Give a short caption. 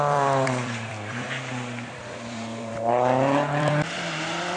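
Rally car engines revving hard: the pitch falls as the driver lifts off.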